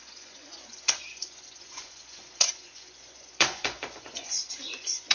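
Metal spoon stirring meatballs in tomato sauce in a cooking pot, clinking against the pot once about a second in and again a little later, then clinking repeatedly in the last two seconds.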